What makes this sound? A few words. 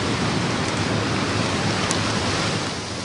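wind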